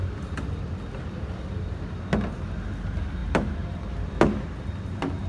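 A handful of sharp knocks or clacks at irregular intervals, about six in all, the loudest a little past the middle, over a steady low background rumble.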